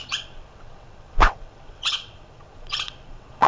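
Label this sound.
animal chirps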